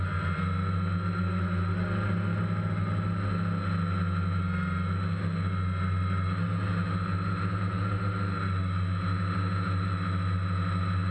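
DJI Phantom quadcopter's electric motors and propellers in steady flight: a constant high whine over a deep hum, heard up close from the GoPro camera mounted on the drone.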